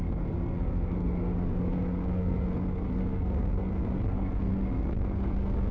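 Spec Miata's four-cylinder engine running at steady high revs, its pitch creeping up slightly, heard onboard with heavy road and wind noise.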